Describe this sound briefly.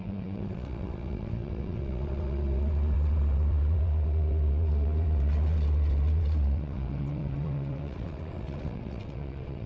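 2007 Orion VII hybrid bus with a Cummins ISB diesel and BAE HybriDrive, running while stationary with a steady low hum.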